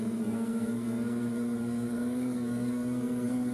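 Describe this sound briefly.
Polaris 9R snowmobile's two-stroke engine running under throttle at a steady high pitch as the sled cruises along a trail.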